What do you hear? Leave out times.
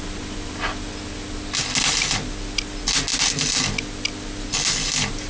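Stick (arc) welding electrode tapped and scratched on a steel plate to strike the arc: a series of short, irregular crackles as the arc catches briefly and goes out, over a steady electrical hum.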